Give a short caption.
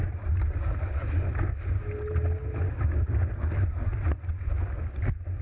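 Seawater rushing and splashing over a surfboard with a GoPro on its nose, under heavy low wind buffeting on the microphone.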